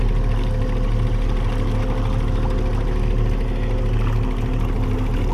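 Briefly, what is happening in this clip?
Boat's outboard motor running steadily at slow trolling speed, a constant low hum.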